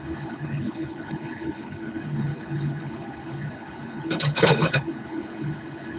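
Kitchen clatter: a plate and utensils clinking against a metal wok as fish is slid into the sauce, with a louder clatter about four and a half seconds in, over a steady low hum.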